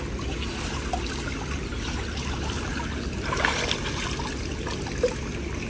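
Swimming-pool water sloshing and trickling as people move through it, with a few small splashes about three and a half seconds in.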